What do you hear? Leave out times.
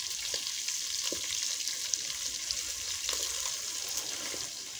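Food sizzling steadily as it fries in hot cooking oil, stirred with a cooking stick that clicks and scrapes against the pan now and then.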